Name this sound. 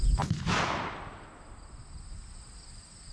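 rifle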